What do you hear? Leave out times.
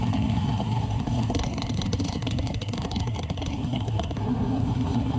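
Classic Chevrolet V8-type car engine running with a steady low exhaust rumble.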